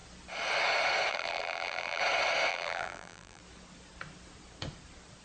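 Electric heat gun blowing steadily for about two and a half seconds, shrinking heat-shrink tubing, then switching off; two small clicks follow.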